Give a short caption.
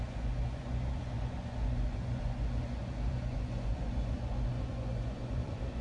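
Steady low mechanical hum from a running machine, with a low rumble and a faint even hiss underneath.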